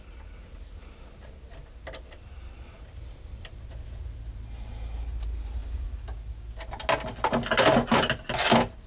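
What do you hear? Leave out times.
Hands and a screwdriver working a white neutral wire into the neutral bar of a metal breaker panel, making scattered clicks and rattles.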